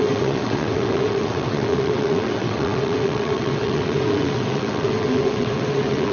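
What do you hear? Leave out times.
A Kintetsu 26000-series Sakura Liner standing at the platform gives a steady hum from its air conditioning and electrical equipment.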